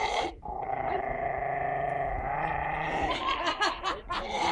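Black mutt growling and snarling with bared teeth: a long continuous growl after a short opening snarl, wavering a little near the end.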